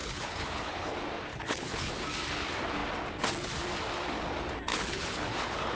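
Self-propelled howitzers firing: four heavy gun blasts about a second and a half apart, each rolling into a long rumble.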